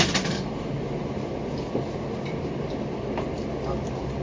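Steady low background hum of a room, with one short burst of rustling-like noise just after the start.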